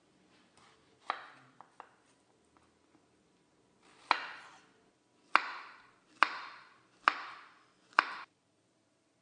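Kitchen knife slicing a banana on a wooden cutting board: a series of cuts, the last five about a second apart, each a sharp tap of the blade on the board with a short fading tail. The sound cuts off suddenly near the end.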